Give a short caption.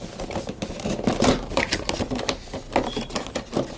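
Hands opening a cardboard toy box.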